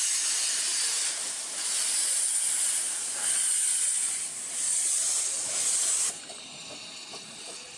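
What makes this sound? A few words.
steam locomotive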